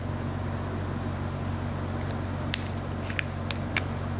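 Marker pen drawing on a whiteboard, with a few short strokes and taps about two and a half to four seconds in, over a steady low hum.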